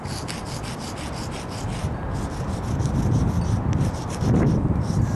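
Sidewalk chalk scraping on concrete pavement in quick back-and-forth strokes, about five or six a second, pausing briefly twice.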